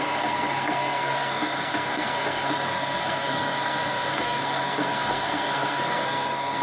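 Renkforce RF100 3D printer running: a steady whir with a constant thin high tone and a few faint ticks.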